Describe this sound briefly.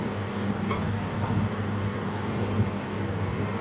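Steady hum of a fan, an even rushing noise over a low drone.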